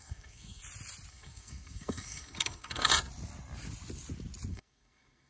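Close rustling and low rumbling handling noise while a calf is held in a grass pasture, with a louder rustle past the middle; it cuts off suddenly to near silence about four and a half seconds in.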